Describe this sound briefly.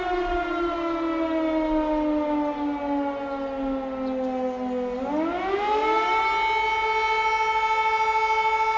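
Civil-defence air raid siren wailing.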